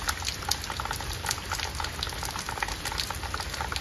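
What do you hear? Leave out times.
Steady rain falling on leaves and wet rock: a dense, even stream of many small drop hits with no letup.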